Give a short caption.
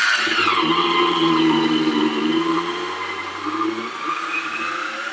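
Metrokane Rabbit electric wine opener's motor whining as it drives the corkscrew and pulls the cork, running on a freshly replaced battery pack.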